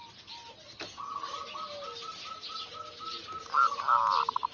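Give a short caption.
Zebra doves (perkutut) cooing.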